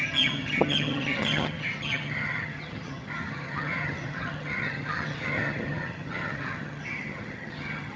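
Crows cawing, many short calls overlapping one another.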